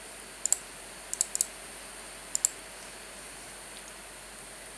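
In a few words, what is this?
keyboard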